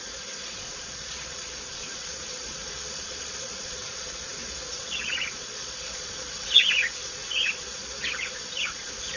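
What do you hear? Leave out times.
Budgerigars chirping in short, scattered calls, sometimes several in quick succession, over a faint steady hum.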